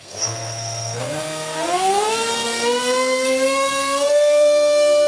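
Sunnysky 2216 KV1250 brushless outrunner motor on a balsa RC model plane spinning up its propeller on a bench run-up: a whine that starts about half a second in and climbs in pitch in steps as the throttle is pushed up, then holds steady near the end at high throttle.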